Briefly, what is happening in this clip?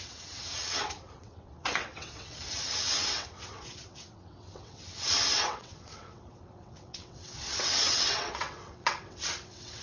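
A man breathing hard through a set of barbell bench press reps.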